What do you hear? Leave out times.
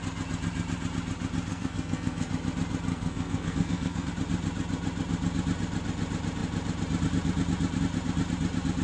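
1996 Honda VFR750's 90-degree V4 running through an aftermarket Staintune stainless slip-on silencer.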